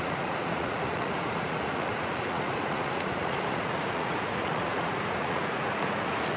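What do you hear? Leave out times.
Steady rushing of a fast mountain creek running white over rocks, an even wash of water noise.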